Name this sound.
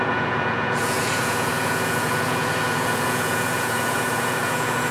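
lathe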